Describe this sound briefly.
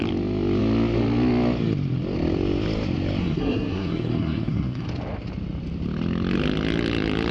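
Dirt bike engine heard from on board, revving hard and backing off again and again as the rider works the throttle and gears.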